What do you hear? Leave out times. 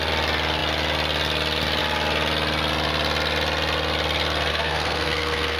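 HMT 5911 tractor's diesel engine running steadily.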